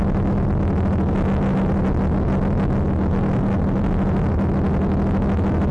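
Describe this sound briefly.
Loud, steady low drone with a rough hiss over it, unbroken throughout.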